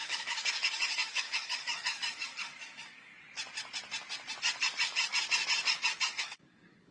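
Several battery-powered plush toy puppies yapping together in a rapid, even, high-pitched chatter. The chatter dies down about two and a half seconds in, starts again, and cuts off suddenly near the end.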